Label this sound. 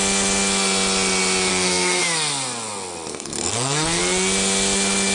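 brush cutter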